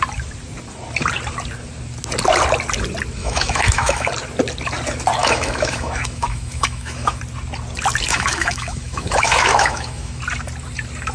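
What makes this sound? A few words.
water splashing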